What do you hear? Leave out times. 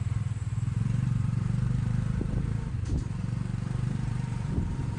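Motorcycle engine pulling a Cambodian remorque tuk-tuk, heard from the passenger carriage, running under way.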